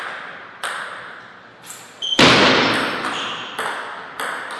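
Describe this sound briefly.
Table tennis ball clicking off paddles and the table in rallies, with quick runs of bounces between points.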